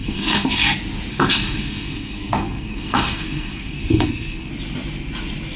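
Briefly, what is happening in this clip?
Kitchen knife chopping raw banana peel on a wooden cutting board.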